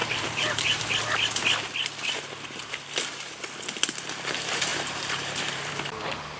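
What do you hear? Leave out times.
Rustling and wind noise from troops moving through grass and brush, with faint indistinct voices. A low steady hum comes and goes several times.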